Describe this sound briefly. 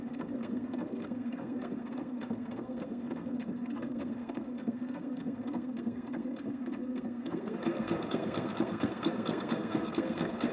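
Bernina sewing machine stitching a zigzag through a paraglider line with a fast, even needle rhythm.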